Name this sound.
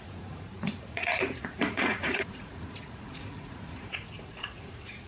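spoon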